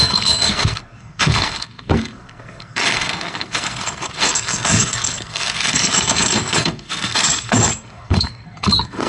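Crinkling plastic bag and metal D-ring tie-down anchors clinking and knocking together as they are handled and tipped out of the bag, with scattered sharp clicks and a stretch of crackling in the middle.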